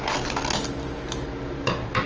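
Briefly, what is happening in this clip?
Scissors snipping the corner off a sachet of dry soup mix, with the packet crinkling: a run of sharp snips and crackles.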